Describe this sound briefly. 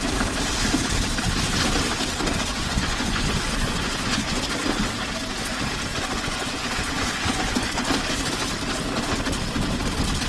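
A wrecked drum kit dragged along wet asphalt: a continuous grinding, rattling scrape of shells and metal hardware on the road.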